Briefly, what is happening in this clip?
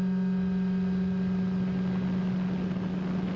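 SAB Goblin 500 electric RC helicopter in flight, heard from a camera on its tail boom: a loud, steady rotor and drive hum.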